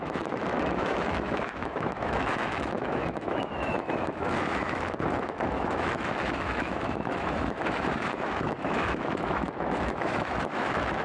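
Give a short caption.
Many fireworks and firecrackers going off at once in a dense, unbroken crackle of pops and bangs.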